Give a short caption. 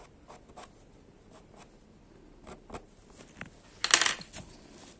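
Pastel pencil tip tapping and scratching on sanded pastel paper in small, separate touches.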